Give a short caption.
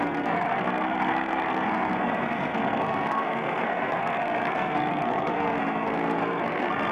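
Onboard sound of a sport motorcycle lapping a race track: the engine runs hard, its pitch drifting up and down with throttle through the corners, under a steady rush of wind.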